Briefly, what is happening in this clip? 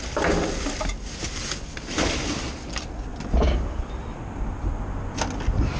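Plastic bin bags and wrapping rustling and crinkling as hands rummage through a large plastic wheelie bin, with scattered knocks of items against the bin.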